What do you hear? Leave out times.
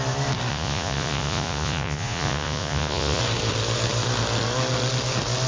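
Gas-powered string trimmer running near full throttle, cutting through tall grass and weeds, its engine pitch wavering slightly as the line meets the growth.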